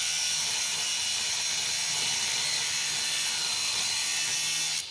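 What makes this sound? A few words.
angle grinder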